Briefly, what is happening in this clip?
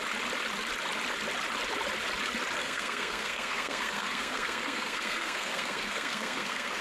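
Small, shallow woodland stream running over stones: a steady rushing trickle of water.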